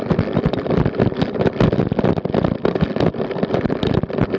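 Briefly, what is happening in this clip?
A bicycle with a mounted action camera rattling hard over cobblestones: a dense, irregular clatter of knocks and jolts with wind on the microphone.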